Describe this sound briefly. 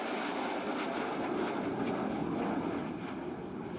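Twin-turbofan jet engines of a formation of MiG-29 fighters flying past.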